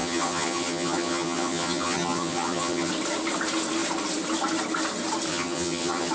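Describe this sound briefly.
Kitchen tap running into the sink while a pot is rinsed under it.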